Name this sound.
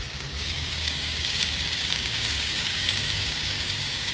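frying food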